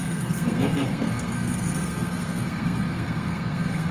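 Room tone: a steady low hum with a brief faint voice about a second in.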